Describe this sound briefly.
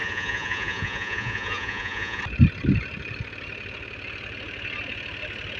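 Massey Ferguson 240 tractor's three-cylinder diesel engine running steadily.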